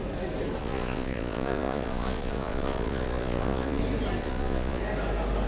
Place des Capucins, Bordeaux, France - Market ambience
Fresh fruits and vegetables stands, cheese, nuts, etc.
Recorded wit two homemade tiny microphones (Primo EM258 omni electret capsule), clipped on the hood of my coat, plugged into a Zoom H5 in my inner pocket.
Nouvelle-Aquitaine, France métropolitaine, France, 7 February 2020